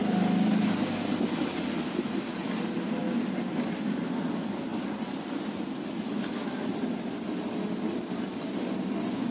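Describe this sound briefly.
Car engine running while driving, heard from inside the cabin, its pitch drifting slowly up and down with road speed.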